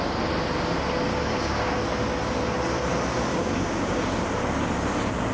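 Caracas Metro train approaching slowly along the platform track: a steady, loud running noise with a faint steady tone, building slightly near the end.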